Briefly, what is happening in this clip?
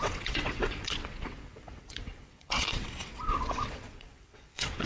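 Close-up eating sounds of a man eating bread and stir-fried goat offal: crunching bites and wet chewing in irregular clicks.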